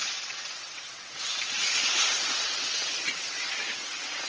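Sliced onions sizzling loudly as they hit hot mustard oil with whole spices in a wok, a steady hiss that swells again about one and a half seconds in as they fry.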